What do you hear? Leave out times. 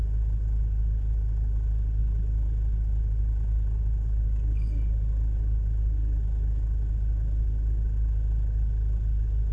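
Steady low rumble of an Airbus A320-family airliner's jet engines at taxi power, heard from a distance.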